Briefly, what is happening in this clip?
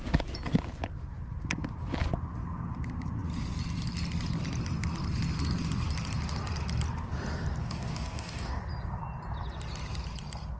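Steady low wind rumble on the microphone.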